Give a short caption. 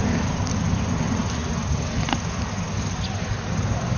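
Crickets chirping steadily in the background, with soft rustling and scraping of soil and leafy tops as carrots are pulled up by hand.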